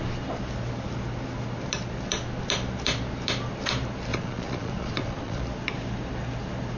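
A run of about nine sharp knocks, two or three a second at first and then spacing out and fading, over a steady low hum.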